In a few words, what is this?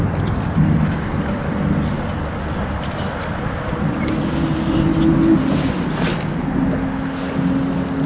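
wind and water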